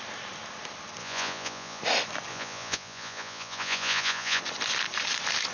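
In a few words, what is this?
campfire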